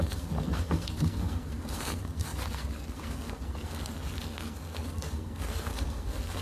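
Soft scattered rustles, taps and clicks of a puppy mouthing and pawing at artificial flowers on a towel, over a low steady hum.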